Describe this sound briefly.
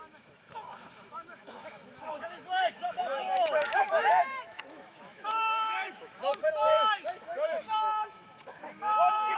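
Several voices shouting across an open rugby field during play.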